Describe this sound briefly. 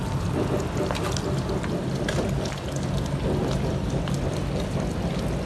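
Water lapping and splashing against moored boat hulls in small scattered ticks, over a steady low rumble of motor yacht engines running at slow harbour speed.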